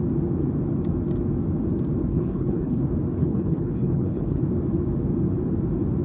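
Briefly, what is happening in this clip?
Steady low cabin noise of a Boeing 737-800 in flight, with its CFM56-7B engines and the airflow heard from a window seat.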